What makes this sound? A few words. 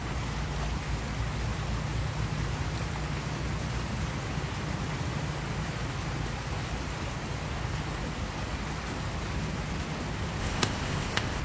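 hand clap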